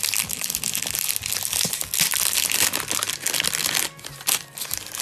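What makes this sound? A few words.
plastic wrap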